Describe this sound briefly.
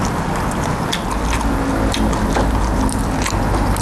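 Close-miked chewing and biting of food, with crisp fresh greens eaten alongside: irregular wet clicks and crunches from the mouth, over a steady low hum.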